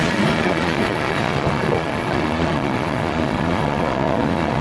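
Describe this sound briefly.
Passenger coaches rolling past on the rails, wheels clattering over the track.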